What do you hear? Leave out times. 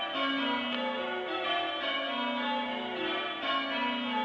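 Church tower bells being change-rung, heard from below the ringing gallery by the tower stairwell.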